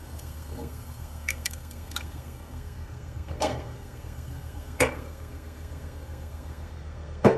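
Metal tongs clicking and knocking against a Weber gas grill's grates and frame, then the grill's lid shutting with a loud clunk near the end, over a steady low rumble.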